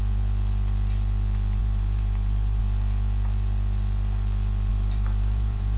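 Steady low electrical hum with a faint hiss: room tone.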